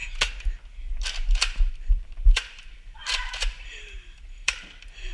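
Nerf blasters firing: about five sharp snapping clicks, irregularly spaced over several seconds, with dull thumps from movement between them.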